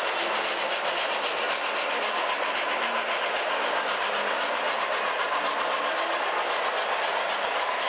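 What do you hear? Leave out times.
Lionel and MTH O gauge model trains running on the layout: a steady, even mix of wheels running on the track and electric motors.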